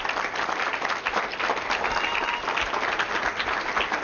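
Audience applauding, many hands clapping steadily in a room.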